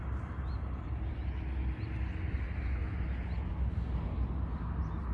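Wind buffeting the microphone with a steady low rumble, over a broad outdoor noise that swells and fades over a few seconds, with a few faint short high chirps.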